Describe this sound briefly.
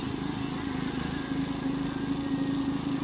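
Small engine of a concrete poker vibrator running steadily at constant speed, driving the vibrator's flexible shaft.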